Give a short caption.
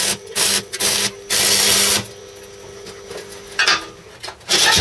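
Stick (arc) welder tack-welding steel.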